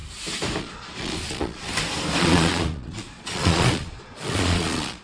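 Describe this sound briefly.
A full sheet of plywood being handled and laid down as a temporary floor in a boat cabin: irregular wooden knocks, bumps and scraping as the sheet is tilted, slid and set in place.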